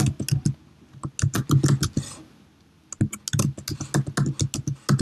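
Typing on a computer keyboard: quick runs of key clicks in three bursts with short pauses between them, as a line of text is typed.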